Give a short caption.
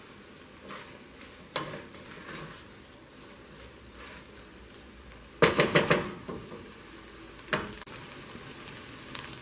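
Wooden spoon stirring meat, green peas and tomato paste in a stainless steel pot while the food sizzles, with scattered scrapes and knocks of the spoon against the pot.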